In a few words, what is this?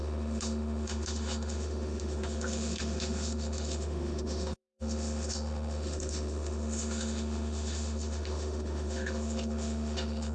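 paper folding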